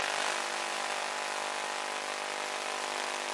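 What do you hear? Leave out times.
Electric motor and propeller of an RC model plane running at steady cruise throttle, a constant whine with several fixed tones over a hiss of rushing air.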